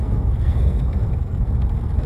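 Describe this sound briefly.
Car driving on a road, heard from inside the cabin: a steady low rumble of engine and tyres.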